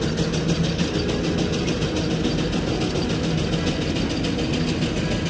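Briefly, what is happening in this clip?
1915 Frick single-cylinder steam traction engine working under load, pulling a sled: steady chuffing with a rapid, even beat.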